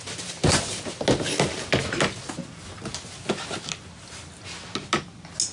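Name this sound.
handling noise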